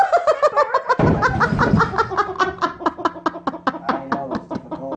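A person laughing hard in a long run of quick, pitched "ha-ha" pulses, about five a second. The laughter slowly fades and cuts off suddenly near the end.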